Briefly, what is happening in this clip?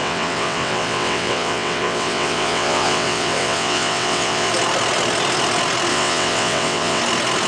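Emergency vehicle engine idling steadily.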